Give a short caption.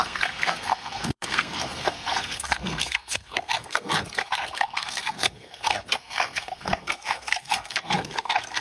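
Giant panda chewing food close to the microphone, a steady rapid run of crunches and bites.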